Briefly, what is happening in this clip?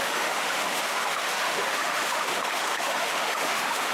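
River water rushing over rocks through a small rapid: a steady, even splashing hiss with no deep rumble.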